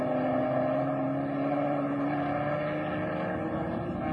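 1960s open-wheel racing car engine running at high revs. Its note dips slightly near the start and then holds steady.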